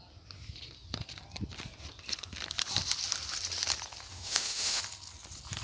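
Crinkling and rustling, a dense run of small irregular crackles that builds about half a second in and eases near the end.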